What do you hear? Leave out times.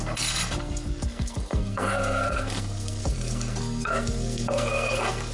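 Butter sizzling and frying in a pan, with repeated short scraping and stirring strokes.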